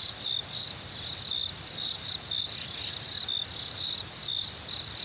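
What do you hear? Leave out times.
Crickets chirping in a night chorus: a steady high trill with a rhythmic pulsing chirp over it, going on without a break.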